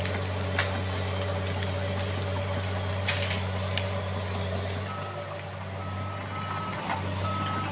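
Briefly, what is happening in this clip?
John Deere 750J-II crawler dozer's diesel engine running steadily as it works.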